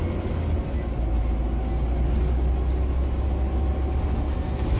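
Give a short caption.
Inside a Scania Omnicity CN230UB single-decker bus on the move: the diesel engine and drivetrain rumble deeply, under a whine that drifts slowly up and down in pitch with road speed.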